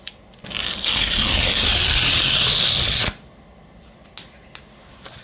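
A Redbubble mailer envelope being ripped open in one continuous tear, starting about half a second in, lasting about two and a half seconds and stopping abruptly. A few faint paper-handling clicks follow.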